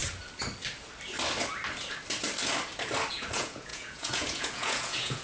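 Graham cracker packaging being handled: irregular rustling and crinkling with scattered light clicks.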